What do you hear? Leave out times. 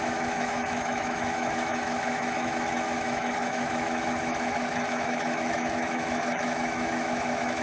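CNC mini lathe running steadily.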